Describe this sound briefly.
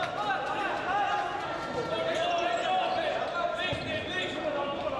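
A futsal ball being kicked and bouncing on a sports-hall floor, with sharp knocks echoing in the large hall. Players' shouts run throughout.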